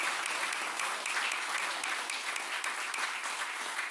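Audience applause filling a room: many people clapping at once, with single sharp hand claps close to the microphone standing out about three or four times a second.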